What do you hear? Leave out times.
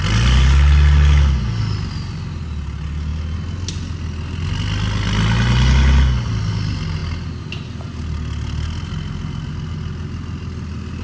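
Four-wheel-drive ute's engine labouring up a steep rutted dirt track, steady at low revs with two short blips of throttle.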